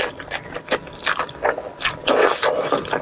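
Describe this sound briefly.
Close-miked chewing and biting of braised pork knuckle, with gloved hands pulling the meat apart: a dense run of short wet clicks and smacks, with a few louder, longer tearing and smacking stretches.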